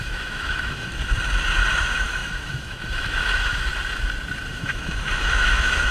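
Skis sliding over groomed snow, a steady hiss that swells and eases a few times, with wind rumbling on the microphone.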